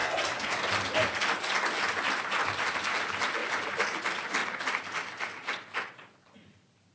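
Audience applauding after a speech, a dense patter of many hands clapping that dies away about a second before the end.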